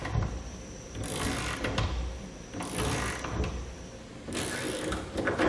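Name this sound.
torque wrench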